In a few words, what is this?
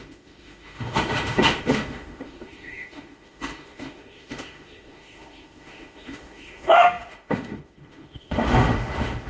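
dog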